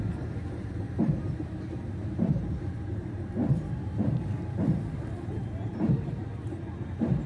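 Military Humvees driving past at parade pace, their diesel engines running steadily, with a regular pulse about once every second.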